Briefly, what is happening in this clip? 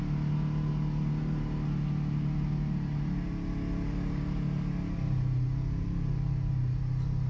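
Side-by-side UTV engine running under way, heard from inside the open cab.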